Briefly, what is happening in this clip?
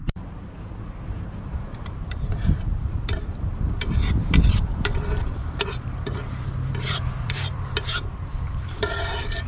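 Rice being washed by hand in water in a stainless steel bowl.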